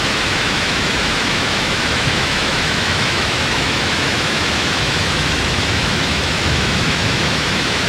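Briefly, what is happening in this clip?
Single-drop waterfall plunging down a basalt cliff into a pool: a steady, even rush of falling water, with a few slight low swells.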